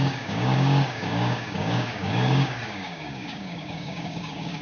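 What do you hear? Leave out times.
A few light clicks of handling.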